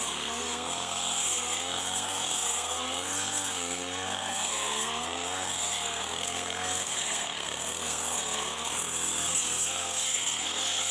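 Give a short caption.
Backpack brush cutter's small petrol engine running at high speed while cutting tall grass, its pitch rising and dipping over and over as the cutting head takes and sheds load.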